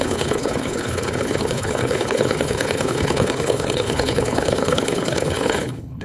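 Brother Luminaire embroidery machine stitching out a swirl design, its needle running in steady rapid strokes. The stitching cuts off suddenly about six seconds in.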